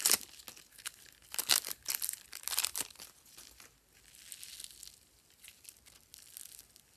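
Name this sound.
plastic packet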